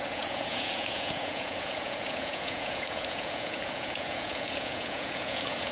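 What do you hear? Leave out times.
Battered yellow perch pieces deep-frying in hot Crisco shortening in a skillet: a steady sizzle with dense crackling and popping.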